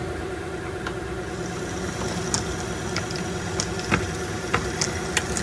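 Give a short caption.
HO scale diesel locomotive's small electric motor humming faintly as it runs.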